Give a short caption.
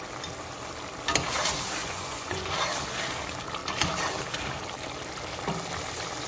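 Metal spoon stirring a pot of thick mutton stew as it sizzles over the flame, with irregular clicks and scrapes of the spoon against the pot. The stew is being fried down to thicken the gravy.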